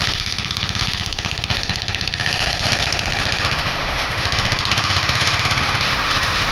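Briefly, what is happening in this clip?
Go-kart's Predator 420cc single-cylinder engine running as the kart drives over grass, its pitch rising and falling with the throttle.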